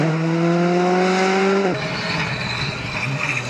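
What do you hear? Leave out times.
R5 rally cars, among them a Hyundai i20 and a Skoda Fabia, driven flat out on a stage: their turbocharged four-cylinder engines rev up and drop again and again through gear changes and lifts, over a constant hiss of tyres and thrown gravel. Several passes follow one another.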